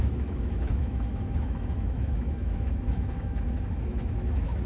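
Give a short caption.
Cabin noise of an Airbus A350-900 on its takeoff roll.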